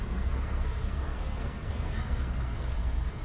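Steady low rumble of outdoor city ambience, with no distinct events.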